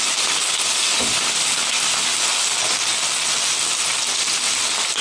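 Ribeye steak, lobster tail and fried rice sizzling steadily on a hot tabletop griddle, with a few faint ticks and one sharp click about five seconds in as the spatula works the food.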